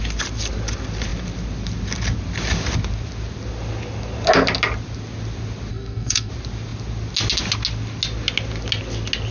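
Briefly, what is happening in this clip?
Orange glitter slime being peeled off a tray and pulled apart by hand.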